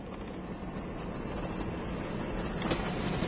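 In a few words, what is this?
vehicle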